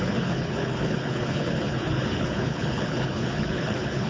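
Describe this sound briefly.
Valley Metro light rail train running, heard from inside the passenger car: a steady rumble and hum.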